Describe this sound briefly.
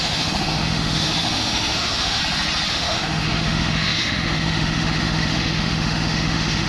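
Belt-driven table circular saw, powered by a stationary engine, ripping waru logs into slabs. The engine and spinning blade give a steady hum throughout, and a higher hissing cut noise swells and fades several times as the blade goes into the wood and comes out.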